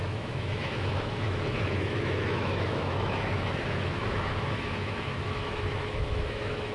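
Diesel locomotives of a BNSF intermodal train, a GE unit leading, running with a steady low rumble.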